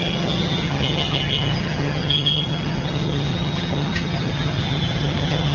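Busy street ambience: a steady low rumble of traffic under background chatter, with two short horn toots about one and two and a half seconds in.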